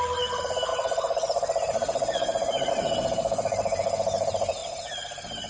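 Nature ambience: a fast, evenly pulsing trill with scattered short bird chirps above it. The trill drops in level about five seconds in and the whole fades out.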